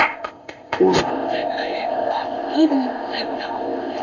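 A man clapping his hands, about five quick, sharp claps within the first second, applauding a goal.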